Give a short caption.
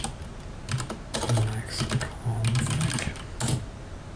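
Typing on a computer keyboard: quick runs of keystrokes separated by short pauses.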